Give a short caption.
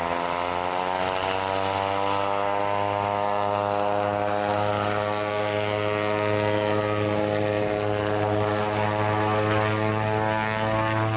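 Twin Pratt & Whitney PT6A turboprops of a Beechcraft King Air 350i running with a loud propeller hum.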